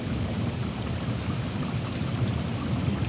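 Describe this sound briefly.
Heavy rain falling steadily.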